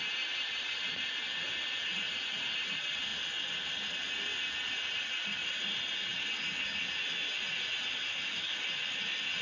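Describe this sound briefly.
Steady, high-pitched insect chorus, a dense shimmering drone that holds without a break.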